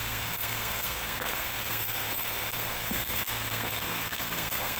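Fingers picking and scratching at the taped, plastic-wrapped edge of a cardboard shipping box, making scattered light clicks and crinkles, the sharpest about three and a half seconds in.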